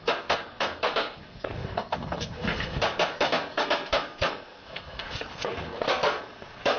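.40 S&W pistol firing rapidly in quick pairs and short strings, with pauses of about a second or more between groups of shots.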